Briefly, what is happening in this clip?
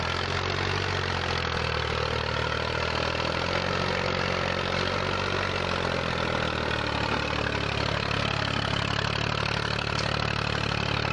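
IMT 539 tractor's three-cylinder diesel engine running while hauling a trailer loaded with about four cubic metres of firewood.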